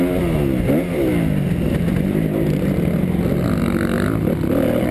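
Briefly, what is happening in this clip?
Honda 250 four-stroke motocross bike's single-cylinder engine, heard from on board as it is ridden hard round a dirt track. The engine note rises and falls again and again as the throttle is opened and shut through the corners and straights.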